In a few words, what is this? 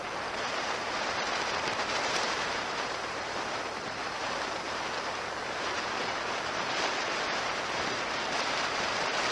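water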